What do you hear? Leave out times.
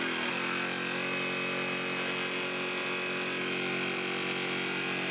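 Finishing a thermite rail weld.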